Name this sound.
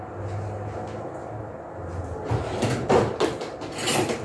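pie server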